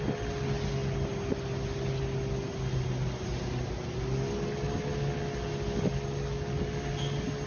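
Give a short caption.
Boat engine running at a steady speed.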